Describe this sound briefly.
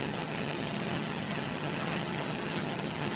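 Cessna 172's piston engine and propeller droning steadily in the cockpit on approach.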